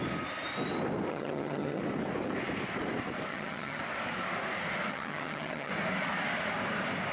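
Cessna Citation CJ2+ business jet's twin Williams FJ44 turbofans running up: a thin whine that rises slowly in pitch, over a roar that grows louder about half a second in and then holds steady as the jet rolls along the runway.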